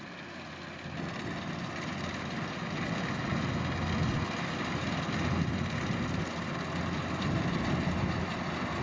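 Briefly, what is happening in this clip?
Kubota DC-105X tracked rice combine harvester running while it cuts rice, its engine a loud, steady drone.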